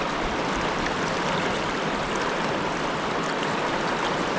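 River water rushing over rocks, a steady even rush.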